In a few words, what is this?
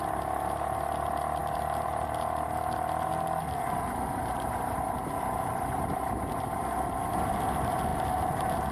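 motorcycle engine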